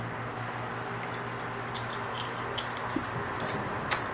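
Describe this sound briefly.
Small metal suppressor parts clinking against each other as hands fish them out of a plastic bowl of rinse water.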